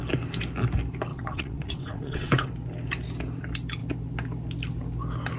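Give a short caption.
A person chewing sushi, with many small mouth clicks throughout, over a steady low hum.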